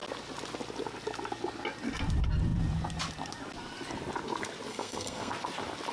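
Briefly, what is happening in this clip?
Spiced broth simmering in a wok over a wood fire: a steady patter of small pops and crackles.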